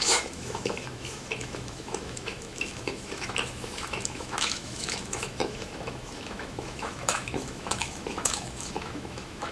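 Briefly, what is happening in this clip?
A person eating whole fried chicken drenched in chilli sambal up close: tearing the meat by hand, biting and wet chewing, full of small irregular crackles and clicks.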